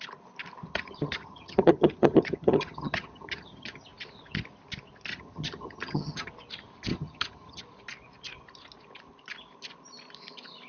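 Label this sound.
bird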